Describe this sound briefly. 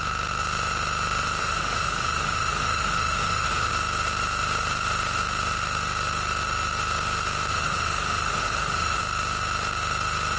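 Steady hiss with a constant high-pitched hum over it, unchanging throughout and unrelated to the action on screen.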